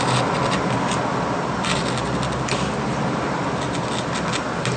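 Very sharp razor blade scoring straight lines through a stencil sheet laid on cardboard: faint, short scratching strokes, with a small click near the middle and another near the end.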